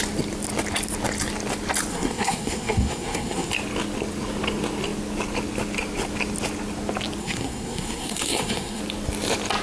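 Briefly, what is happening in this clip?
Eating fresh shrimp spring rolls: biting and chewing through soft rice paper and crisp lettuce, with irregular crunches and wet mouth clicks, over a steady low hum.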